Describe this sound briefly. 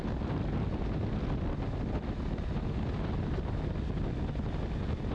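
Heavy wind buffeting the microphone at riding speed, over a Honda CB650R's inline-four engine running steadily.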